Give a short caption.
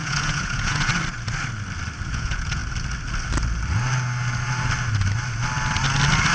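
Small two-stroke engine of a radio-controlled car running at high revs, dropping in revs several times and climbing back as the throttle is eased and opened.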